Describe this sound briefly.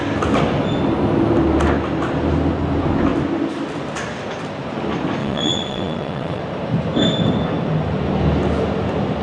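Metal rattling and clanking with several short high squeals, as from an empty semi-trailer's metal body and floor.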